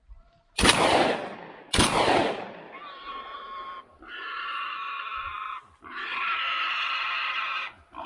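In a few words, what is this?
gunshot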